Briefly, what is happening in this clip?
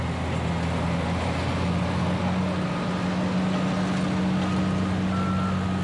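Diesel locomotive engine running loud and close.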